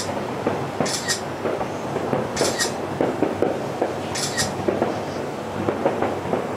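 Distant aerial fireworks bursting in quick succession: a continuous rumble of booms and crackles that grows louder near the end. A short high double tick recurs every second or two over it.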